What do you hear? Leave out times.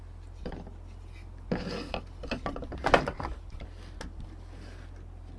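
Ferrex CCT18GW 18V cordless brad nailer firing 50mm brads into a stack of ply, whitewood and hardwood. There are several sharp shots.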